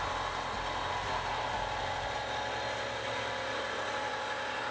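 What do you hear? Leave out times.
Band saw with an M42 bimetal blade cutting through square metal tubing at full speed and feed under flood coolant: a steady cutting noise over a low motor hum.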